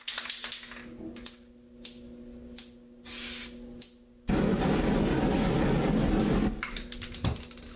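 Clicks and taps of a lighter and spray can being handled, with a short spray hiss about three seconds in. About halfway through comes a loud, even rushing hiss lasting about two seconds: aerosol spray paint fired through a lighter flame, setting the wet paint on the canvas alight. A few more clicks follow.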